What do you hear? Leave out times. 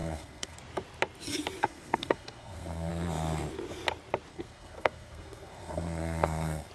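A man snoring in his sleep.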